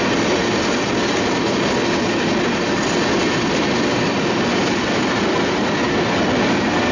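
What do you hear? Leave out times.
Freight train of tank cars rolling past, with a steady loud noise of steel wheels running on the rails.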